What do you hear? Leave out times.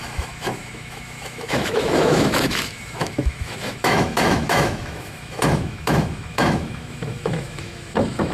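Sharp, irregular knocks on the metal roof edge while a metal drip cap is fitted over the gutter.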